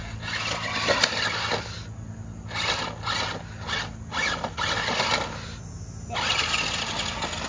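Monster Jam Megalodon Storm RC truck's electric drive motors and gearbox whirring as it drives and spins on grass. The whirring cuts out briefly twice, as the throttle is let off, then picks up again.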